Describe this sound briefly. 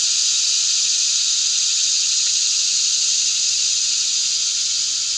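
Jetboil backpacking stove's gas burner hissing steadily, its cup of water and coffee grounds coming up to a boil.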